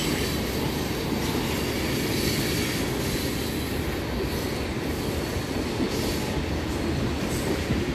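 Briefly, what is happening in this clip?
Freight train rolling past on the mainline: a steady rumble of wheels on rail, with short higher-pitched squeals and clicks from the wheels now and then.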